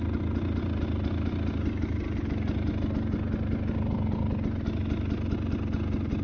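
KTM 250 XC dirt bike's two-stroke single-cylinder engine idling steadily, with an even pulse of about six ticks a second.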